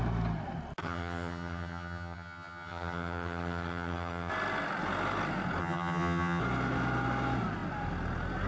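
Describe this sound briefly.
Kubota M6040SU tractor's diesel engine running hard under load as it churns through deep mud.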